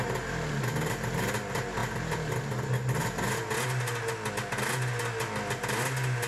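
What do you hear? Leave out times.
Arctic Cat ZR 700 two-stroke twin snowmobile engine running, its speed rising and falling unevenly. The hand and thumb warmers have just been switched off; the owner suspects a short in the warmer switches behind the engine's intermittent spark trouble.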